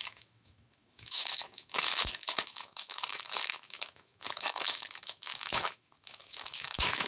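Foil booster-pack wrapper crinkling and tearing as it is ripped open by hand, in a run of irregular crackles with a few sharper snaps, starting about half a second in.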